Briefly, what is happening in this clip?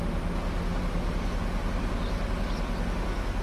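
A large engine running steadily at an even speed, a low continuous drone with no change in revs.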